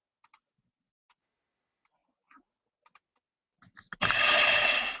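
A few faint clicks, then about four seconds in a loud, rough rubbing and scraping noise of a webcam and its microphone being handled and moved.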